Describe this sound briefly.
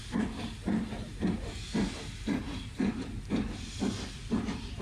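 LMS Princess Coronation Class 4-6-2 No. 6233 Duchess of Sutherland, a four-cylinder steam locomotive, pulling away with its train.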